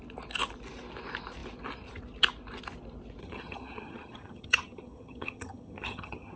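Close-miked chewing of a mouthful of tortilla chips with ground beef and peppers, with a few sharp crunches and mouth clicks standing out over quiet steady chewing.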